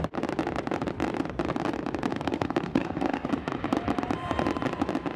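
Fireworks crackling in a dense, continuous stream of rapid sharp pops, with one brief lull just after the start.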